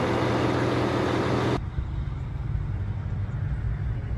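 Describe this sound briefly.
Volvo semi truck's diesel engine idling steadily.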